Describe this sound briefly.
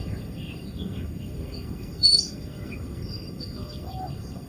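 Birds chirping in short, high calls on and off, over a faint low hum.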